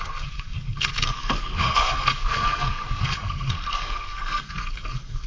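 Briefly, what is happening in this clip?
Sea water sloshing and lapping against the hull and outriggers of a small outrigger fishing boat, with scattered sharp knocks and splashes. A steady faint hum runs underneath.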